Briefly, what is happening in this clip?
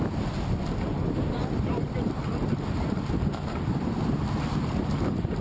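Wind buffeting the microphone of a handlebar-mounted GoPro on a moving bicycle: a loud, steady rumble.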